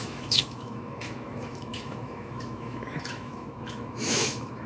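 Close-up chewing and biting into cream-cheese-stuffed sweet peppers, with a few short crisp bites. The loudest bite comes about four seconds in.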